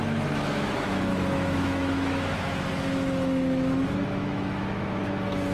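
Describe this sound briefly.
Cat 385C LME hydraulic excavator's Cat C18 diesel engine running steadily at working revs, its pitch sagging slightly and recovering as the hydraulics take load.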